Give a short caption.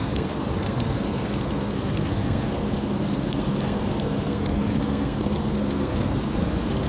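Slices of pork belly sizzling on a hot grill plate: a steady hiss with scattered small pops of spitting fat.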